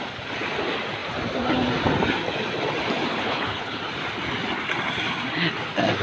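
Wind buffeting the microphone over small waves washing onto a muddy shore, a steady rushing noise.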